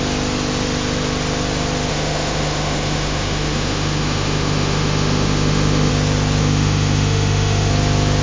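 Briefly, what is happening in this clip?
Steady electrical hum with a constant hiss and no other sound: the empty sound track of a silent home-movie film transferred to video.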